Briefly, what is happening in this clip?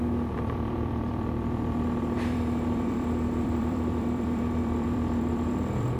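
Inside a Class 197 diesel multiple unit under way: the underfloor diesel engine and running gear sound continuously.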